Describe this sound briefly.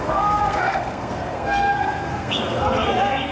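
A passing pack of cyclists whooping and shouting, many voices overlapping.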